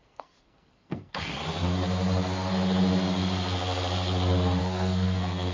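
Corded electric orbital sander switched on about a second in, just after a knock, then running steadily with a hum as its pad sands a plywood panel.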